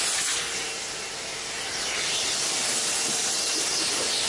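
Vacuum cleaner running steadily, a soft even hiss with a faint hum, hoovering swarf out of a plastic waste-water tank.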